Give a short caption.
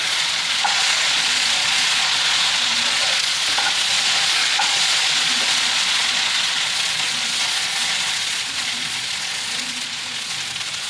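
Chopped okra sizzling as it fries in a non-stick pan, with a wooden spatula scraping and clicking against the pan as it is stirred.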